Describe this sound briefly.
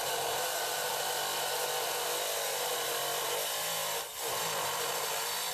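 Corded jigsaw cutting a speaker hole in the sheet-steel lid of an ammo can, running loud and steady.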